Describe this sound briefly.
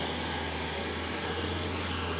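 Cherry picker (articulated boom lift) engine running steadily as the machine is driven and its boom and basket are moved, a constant low hum throughout.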